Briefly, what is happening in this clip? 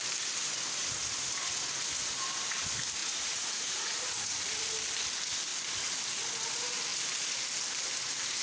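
Heavy rain falling steadily onto a wet concrete lane and the surrounding roofs and puddles: a dense, even hiss that doesn't let up.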